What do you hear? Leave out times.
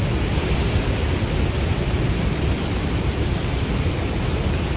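Niagara Falls' water roaring with the churning river below: a steady, unbroken rush, heaviest in the low end.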